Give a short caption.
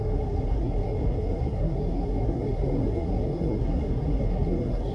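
Cabin noise inside a McDonnell Douglas MD-88 at taxi idle: steady rumble of its rear-mounted Pratt & Whitney JT8D engines.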